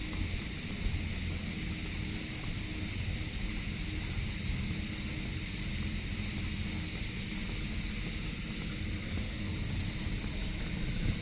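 Steady, high-pitched buzzing chorus of insects, unbroken and even in level.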